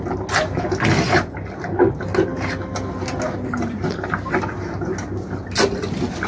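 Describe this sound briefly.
Cattle slurping and lapping watery feed from a metal basin and a small metal pail, with many irregular wet smacks and clicks.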